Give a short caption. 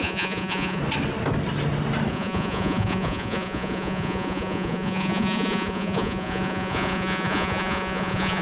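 Hydraulic injection moulding machine running through a cycle.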